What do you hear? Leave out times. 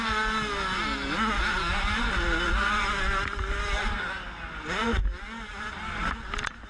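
A motocross bike's engine heard from a camera mounted on the bike, revving up and falling back again and again with throttle and gear changes.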